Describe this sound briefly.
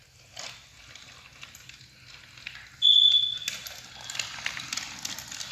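Toy trains and pieces being handled: bursts of clattering and rustling with sharp clicks.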